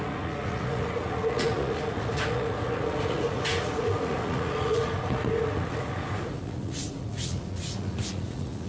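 Hands handling pizza dough on a flour-dusted counter: soft pats and knocks as it is pressed out, with one louder thump about five seconds in. A quick run of sharp clicks comes near the end, over a steady hum of kitchen equipment.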